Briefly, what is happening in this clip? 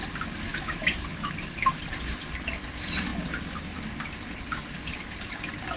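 Aquarium water bubbling faintly: air from an air pump's sponge filters and air stones breaking at the water surface, with a scatter of small drips and plinks.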